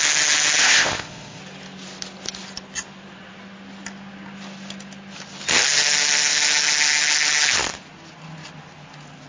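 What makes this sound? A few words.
power driver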